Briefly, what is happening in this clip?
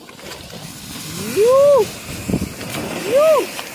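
A match scraped against its box a few times.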